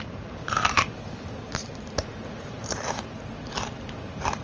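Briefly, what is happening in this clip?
Raw celery stick spread with peanut butter being chewed, a run of irregular crisp crunches.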